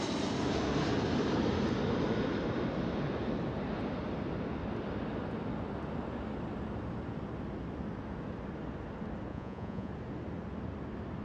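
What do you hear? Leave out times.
Airbus A321-231 jet airliner on final approach passing low overhead, its two IAE V2500 turbofans running on approach power with landing gear down.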